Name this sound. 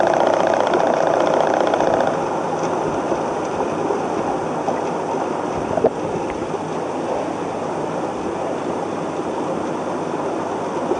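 motor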